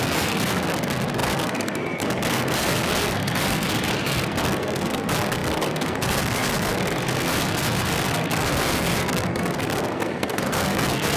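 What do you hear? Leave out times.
Night mascletà fireworks: a dense, continuous barrage of aerial shells and firecrackers whose bangs and crackling blur into one loud, steady din.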